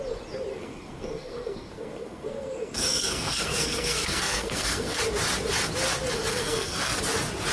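Wooden rolling pin rolled back and forth over bread dough on a floured wooden table: rubbing strokes, about two or three a second, that start abruptly about two and a half seconds in and are much louder than the faint sound before them.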